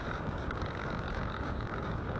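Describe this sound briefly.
Onboard sound of a Skysurfer RC foam plane in flight, heard through a keychain camera's small microphone: a steady rush of wind mixed with the hum of its electric motor and propeller.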